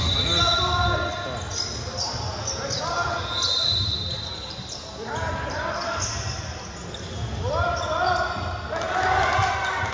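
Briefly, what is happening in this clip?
Basketball bouncing on a hardwood gym floor during live play, repeated dribbles echoing in a large hall, with players calling out to one another.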